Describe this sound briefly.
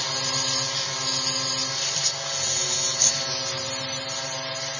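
Sandpaper rubbing on a Jatoba bud vase spinning on a wood lathe, making a steady hiss over the lathe motor's low hum.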